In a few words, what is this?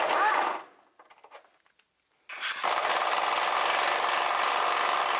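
impact wrench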